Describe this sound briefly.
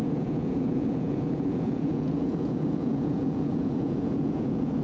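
Steady, mostly low cabin noise of an Airbus A319 in descent, heard from a seat by the window over the wing.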